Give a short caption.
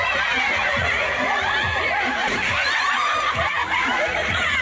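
A group of women laughing and shrieking together, many high voices overlapping without a break.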